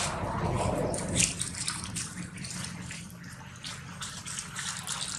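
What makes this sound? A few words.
monkey suckling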